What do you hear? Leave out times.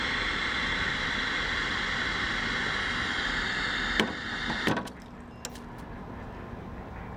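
A few light clicks and knocks.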